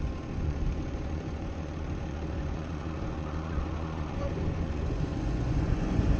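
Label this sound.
garbage truck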